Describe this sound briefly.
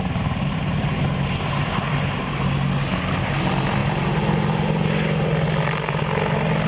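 AH-64 Apache attack helicopters running, with the steady tone of their twin turboshaft engines under the noise of the main rotor.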